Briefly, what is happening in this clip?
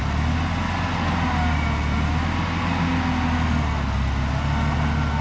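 Caterpillar 953 track loader's diesel engine running under load, a steady drone with slight rises and falls in pitch, as the machine, buried to its undercarriage, tries to work itself free.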